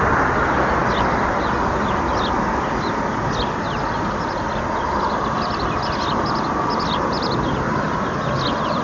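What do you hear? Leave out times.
Small birds chirping repeatedly.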